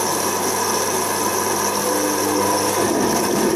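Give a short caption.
Hoover WDYNS654D washer dryer in its first rinse.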